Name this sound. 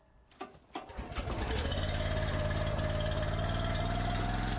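pressure washer engine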